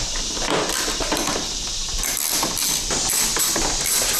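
Clicking and clatter of hand tools undoing the car's bumper bolts, with a quick run of evenly spaced clicks in the second half.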